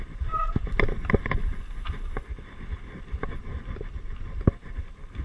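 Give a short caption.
Mountain bike ridden fast down a rough dirt trail, heard from a camera on the rider: a steady rumble of wind and tyres with knocks and rattles over bumps. A high, steady tone rises out of it and fades several times.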